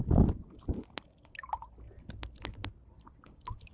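Irregular crackling and sharp clicks of rod-and-reel handling noise, with a low thump about half a second in, as a hooked tilapia is brought in on a spinning rod.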